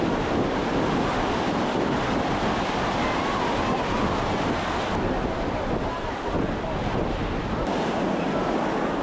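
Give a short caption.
Ocean surf washing continuously onto a sandy beach, with wind buffeting the microphone.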